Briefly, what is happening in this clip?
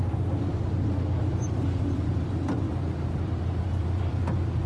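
Miniature train running along its track: a steady low engine drone with a noisy rumble of the ride, broken now and then by single sharp clicks or knocks.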